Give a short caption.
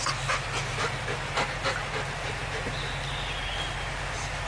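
A yellow Labrador retriever lying on its back and panting, with a few sharp clicks.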